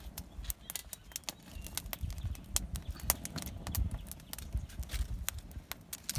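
Wood fire crackling in an open stone hearth: many irregular sharp snaps and pops, over a low rumble.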